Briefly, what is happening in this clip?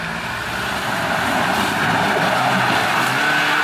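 A four-wheel-drive's engine revving hard under load, its pitch rising and falling.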